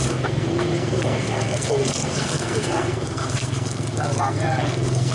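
Voices talking in the background over a steady low hum, with a few sharp snips of pruning shears cutting branches, the sharpest one near the end.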